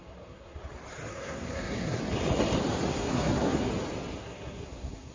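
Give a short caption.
Ocean surf breaking on a beach.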